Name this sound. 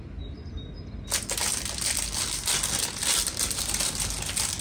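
plastic packaging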